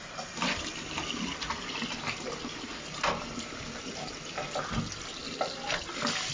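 Tap water running into a bathroom sink basin, with scattered clicks and knocks from handling the tap, the sharpest about three seconds in.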